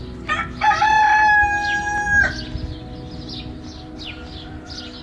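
A rooster crowing once: a short note, then a long held call lasting about a second and a half that breaks off sharply. Small birds chirp repeatedly in the background.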